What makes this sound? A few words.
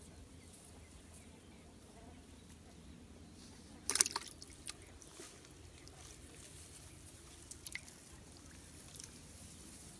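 bucket water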